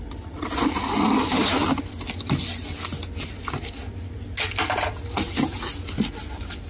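Unpacking noises: a rustle of packaging about half a second in, then several sharp clicks and knocks, most of them bunched together past the middle.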